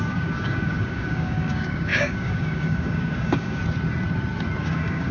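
Steady low hum and whoosh of a Boeing 737 cabin's air-conditioning at the gate, with a faint constant whine. A short rustle about one and a half seconds in and a light knock about three seconds in come from bags being pushed into the overhead bins.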